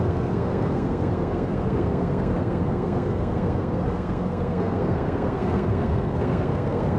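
Steady ride noise from a Yamaha Fino 125 scooter at cruising speed: its engine running evenly under a rush of wind on the microphone.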